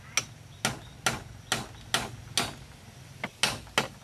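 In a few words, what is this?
hatchet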